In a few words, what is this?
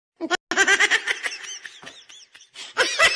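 laughter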